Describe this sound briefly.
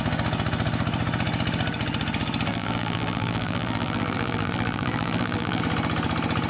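Single-cylinder diesel engine of a two-wheel walking tractor with steel cage wheels, running steadily at an even speed as it plows wet paddy mud.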